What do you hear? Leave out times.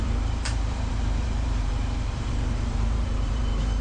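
Generator engine running steadily, a low drone that stays even in level.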